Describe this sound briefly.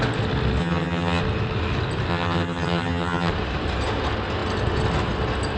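Märklin tinplate O gauge toy trains running on tinplate track: a continuous metallic rattle and clatter of wheels over the rails, with a steady hum underneath.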